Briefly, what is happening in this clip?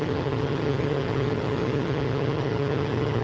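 Vehicle engine idling with a steady low hum and a few constant tones, heard from inside a stopped vehicle's cab.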